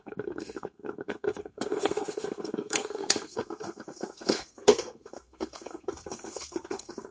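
Handling noises from art-supply boxes: clicks, light knocks and rattling as a small wooden box of brushes and pens is handled and a lidded cardboard box with a metal clasp is opened, with one sharper knock about five seconds in.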